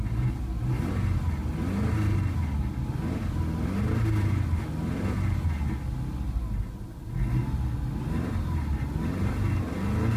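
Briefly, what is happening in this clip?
2001 Subaru Legacy Outback's 2.5-litre flat-four boxer engine revved repeatedly in park, rising and falling in pitch several times between idle and about 2,000–3,000 rpm.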